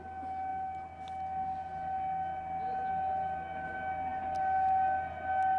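Locomotive horn of an approaching express train held in one long continuous blast, growing louder, with a second, lower note joining near the end. A low steady rumble runs underneath.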